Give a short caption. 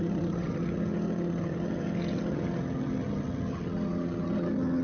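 Dirt bike engine running under load on a rough dirt trail, the pitch rising and falling as the throttle is opened and rolled off.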